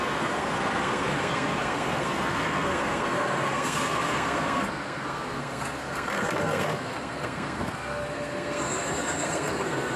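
Steady din of a car assembly plant's machinery. A little over five and a half seconds in, a handheld power tool drives a fastener in a loud burst of rapid clicks lasting under a second, and near the end a high steady whine sounds for about a second.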